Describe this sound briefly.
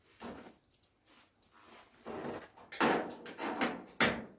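Irregular clunks, knocks and scraping of a steel front wing and the clamps holding it as the panel is positioned on a Ford Escort Mk1 shell.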